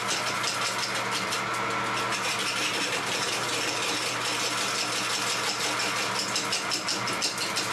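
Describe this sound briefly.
Wood lathe running at its slowest speed, about 317 RPM, through a belt-driven countershaft, while a turning gouge cuts a rough 13-inch log blank. A steady motor and belt hum runs under a rapid, continuous ticking of the tool meeting the uneven wood.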